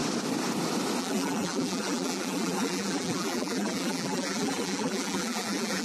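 Floodwater rushing out through the open sluice gates of a river dam, a steady, even churning of turbulent white water.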